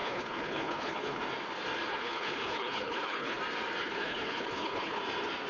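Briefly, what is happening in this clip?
O-gauge model freight train, an MTH RailKing Union Pacific Big Boy with boxcars, running past on model track.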